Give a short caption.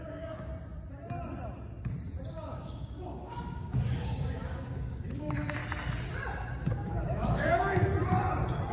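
Basketball dribbled on a hardwood gym floor during play, with voices calling out across the large gym.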